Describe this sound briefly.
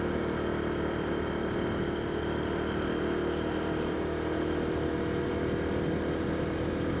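Honda PCX160 scooter's single-cylinder engine running while riding, its pitch shifting up and down several times with the throttle, under steady wind rush.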